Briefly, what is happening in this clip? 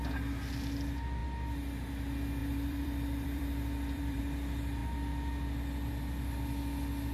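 Heavy engine idling steadily, a constant unchanging drone.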